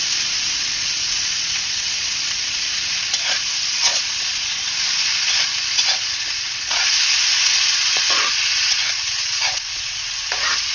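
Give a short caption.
Cut green beans sizzling in hot oil in a metal frying pan, stirred with a metal ladle that scrapes against the pan in short, regular strokes.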